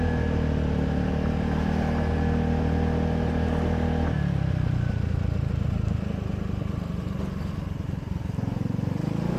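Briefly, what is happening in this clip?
Gilera Runner VXR 200 scooter's single-cylinder four-stroke engine heard from the rider's seat while riding in city traffic, speeding up and easing off.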